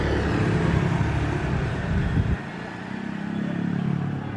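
Passenger train rolling away over the rails with a heavy low rumble that stops suddenly about halfway through. A motorcycle engine then runs as traffic starts over the level crossing.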